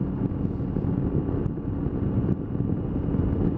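Triumph motorcycle running at steady cruising speed, a constant engine drone under heavy wind rush and buffeting on the helmet-mounted microphone.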